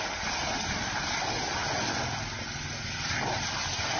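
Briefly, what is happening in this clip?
Water spraying hard from a broken pipe: a steady hiss of the jet with the splash of water falling on the wet ground, swelling and easing slightly as the elephant moves through it.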